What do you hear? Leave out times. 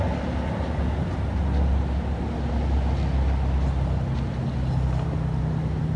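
Steady low rumble of distant road traffic.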